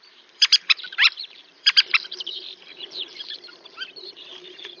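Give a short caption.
Black-winged pratincole calling in flight.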